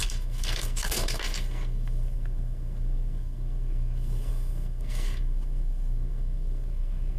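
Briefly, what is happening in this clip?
Clicks and clatter of a plastic drafting triangle being handled and set down on the drawing sheet.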